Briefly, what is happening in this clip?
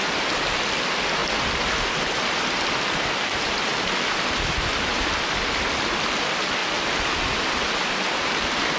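Snowmelt mountain stream flowing steadily over rocks, a constant rush of water.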